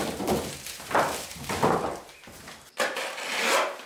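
Rubbing and scraping on a bare wooden plank floor as a roll of soundproofing underlay is moved and unrolled across it, in about four separate swishes, the last one the brightest.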